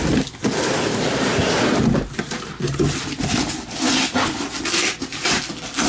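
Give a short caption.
Cardboard case and shrink-wrapped card boxes being handled: irregular bursts of rustling, crinkling and tearing of cardboard and plastic wrap, with a few light knocks.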